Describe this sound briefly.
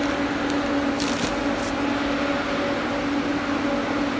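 Steady machine hum inside an empty truck cargo box, one even tone throughout.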